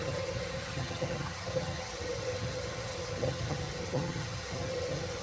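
Shop vacuum running with its hose sucking up sawdust and chips from a CNC router bed, a steady whoosh with a constant hum, and a few low bumps as the hose and board are moved.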